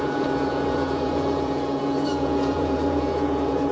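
Tracked feller buncher's diesel engine and hydraulics running steadily as the machine swings, a constant whine over a low engine drone.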